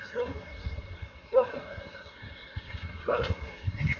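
A dog barking, three faint barks at uneven intervals, with birds chirping softly in the background.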